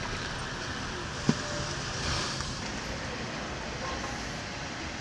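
Steady car and traffic noise, an even hiss, with a light click about one and a half seconds in.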